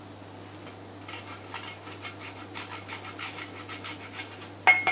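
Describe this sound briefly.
Cheese grated by hand on a flat metal grater over a plate of pasta: rasping scrapes and sharp metallic clinks of the grater against the plate.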